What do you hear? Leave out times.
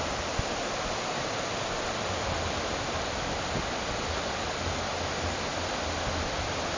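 Fast-flowing river water rushing steadily over rapids and a weir, a constant even rush.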